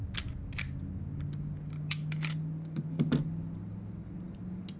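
A Taurus G3 pistol being field-stripped by hand: a handful of sharp metallic clicks and scrapes, spread out, as the slide is worked and drawn off the frame. A steady low hum runs underneath.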